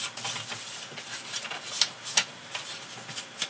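Ink blending brush dabbed and scrubbed along the edges of a paper envelope, with paper rustling: a run of irregular soft scratches and light taps.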